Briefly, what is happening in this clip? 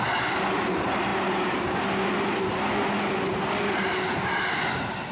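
Japanese level-crossing warning bell ringing its steady repeated ding.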